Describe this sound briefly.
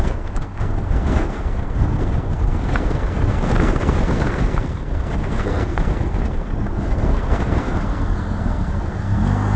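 Motorcycle engine running as the bike pulls out and rides along the road, with heavy wind buffeting on the microphone.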